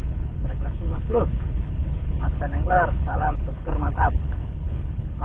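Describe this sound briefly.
A steady low rumble of wind on the microphone, with a person's voice making several short, unclear exclamations.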